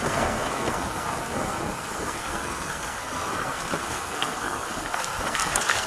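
Fast river water rushing and lapping around a canoe running a choppy riffle, with wind rumbling on the microphone. A few short sharp clicks come about five and a half seconds in.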